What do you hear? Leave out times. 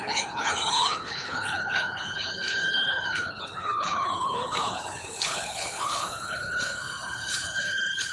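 Police siren on a slow wail: the pitch climbs.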